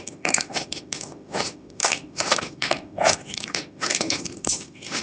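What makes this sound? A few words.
slime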